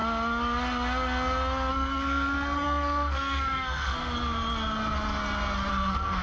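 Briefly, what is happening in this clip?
Race car engine heard from inside the cockpit on a dirt oval.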